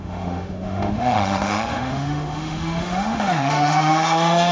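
Rally car engine running under load, its pitch climbing, then twice jumping up and dropping back sharply in the second half, as at quick gear changes.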